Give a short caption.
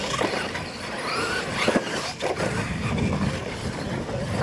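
Losi LMT radio-controlled monster trucks racing on a dirt track: brushless electric motors whining up and down in pitch as the throttle changes, tyres scrabbling on dirt, and several sharp knocks as the trucks hit and land off the jumps.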